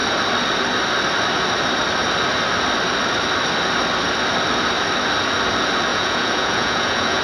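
Steady hiss and rush of a pot of water heating on a gas stove burner, the water at about 87 °C and not yet boiling.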